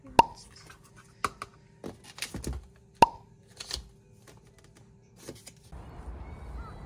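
Plastic food packages and containers set down and handled on a stainless-steel counter: several sharp knocks and taps over a faint steady hum. About six seconds in, this gives way to steady outdoor background noise with a short run of five bird calls.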